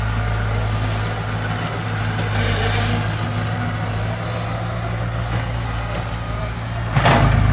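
Excavator's diesel engine running steadily as a low drone. About six and a half seconds in, a sudden louder noise cuts in over it.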